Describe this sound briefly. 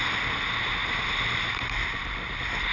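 Steady rush of air past a paraglider pilot's camera in flight.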